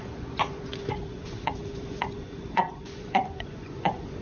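A series of light, sharp clicks, about two a second and fairly even, over a faint steady hum.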